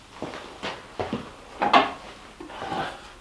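Wooden workbench drawers slid open and shut several times in quick succession, each a short sliding knock. The runners have just been waxed so the drawers slide freely.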